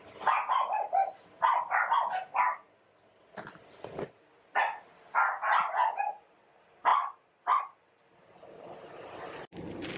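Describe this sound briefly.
A dog barking over and over in quick runs of short, sharp barks, with brief pauses between the runs.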